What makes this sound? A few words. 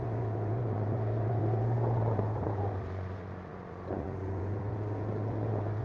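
outboard motor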